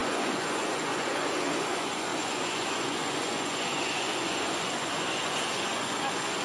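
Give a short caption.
Steady, even outdoor background hiss with a thin, constant high-pitched whine over it; no distinct calls or knocks stand out.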